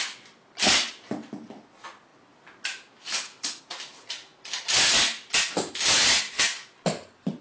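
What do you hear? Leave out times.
Mossberg 500 pump-action shotgun being worked in dry-fire practice: the forend racked back and forth over and over, giving loud metallic clacks and clicks in quick clusters.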